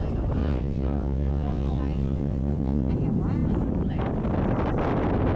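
Steady rush of wind and rumble of a moving aerial cable car, with passengers' voices talking over it.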